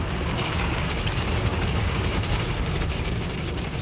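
Tunnel car wash heard from inside the car's cabin: a steady rumble and wash of spinning cloth wraps scrubbing the foamed body while soap solution sprays over it.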